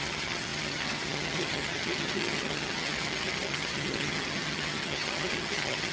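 Steady rain falling in a thunderstorm, with a low rumble of thunder underneath.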